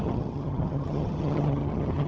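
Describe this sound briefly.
Loud, steady wind noise: the airflow of paraglider flight buffeting the camera's microphone as a low rumble of rushing air.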